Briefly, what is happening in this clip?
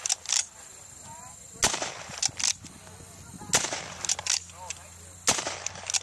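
1860 Henry lever-action rifle firing .44-40 blank cartridges.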